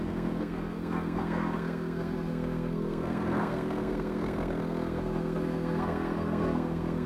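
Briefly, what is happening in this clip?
Yamaha WR250R's 250 cc single-cylinder four-stroke engine running steadily.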